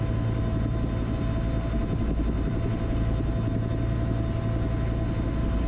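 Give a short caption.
Bell UH-1 Huey helicopter in cruising flight, heard from inside the cockpit: a steady drone of the main rotor and Lycoming T53 turboshaft engine, with a constant high turbine whine over a low rumble.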